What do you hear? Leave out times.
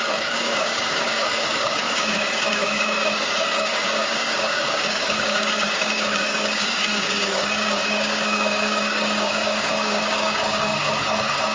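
Turbo EHM 899 electric blender with a plastic jar running steadily, blending guava pieces into juice.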